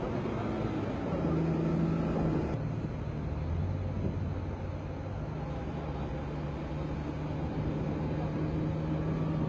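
A moving vehicle's engine drone and road and wind noise, heard from on board: a steady low hum under a rushing noise.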